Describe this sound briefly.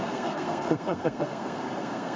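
Steady rush of river whitewater breaking over a standing wave and rocks.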